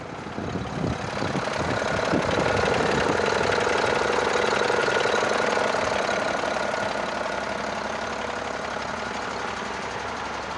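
International water truck's engine idling steadily. It gets louder for a few seconds as the microphone comes close to the engine bay, then eases off.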